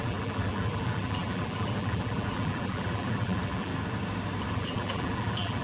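Steady low hum and hiss from a pan of sliced vegetables cooking on a gas hob, with a few faint ticks.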